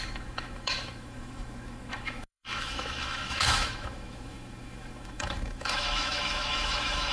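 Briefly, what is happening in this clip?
Clutch cover screws being fitted on a motorcycle engine: a run of sharp metal clicks and clatter from handling screws and tools, one loud click after a short break.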